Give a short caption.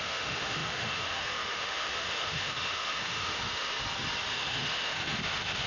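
Water being pumped into a water truck's large tank: a steady rushing hiss that runs on without change.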